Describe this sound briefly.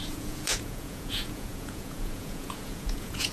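Small metal clicks, taps and scraping as a screwdriver drives screws into the metal mounting plate of a brass monocular body and the parts are handled.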